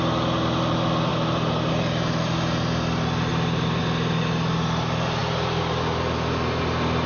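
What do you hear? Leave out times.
Light aircraft's engine and propeller drone heard inside the cabin in flight: a loud, steady hum with no change in speed.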